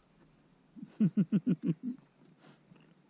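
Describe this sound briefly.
A person laughing.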